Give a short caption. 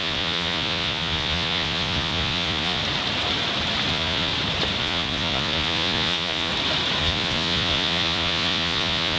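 Heavy thunderstorm rain pouring down steadily as an even, dense hiss.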